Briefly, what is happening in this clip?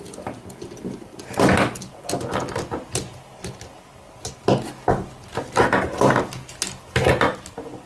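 K'nex plastic rods and connectors clicking and rattling as the model is handled and pieces are snapped together, with irregular knocks of the plastic on the wooden table.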